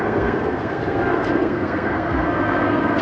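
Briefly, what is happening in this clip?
FedEx Boeing 767-300F freighter's twin General Electric CF6-80C2 turbofans on final approach with gear down: a loud, steady jet roar as the aircraft passes low overhead.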